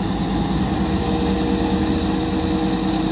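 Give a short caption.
Tata Hitachi EX210LC crawler excavator's diesel engine running under working load as it digs sand, with a steady whine that comes and goes. It grows louder.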